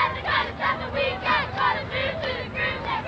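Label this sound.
crowd chant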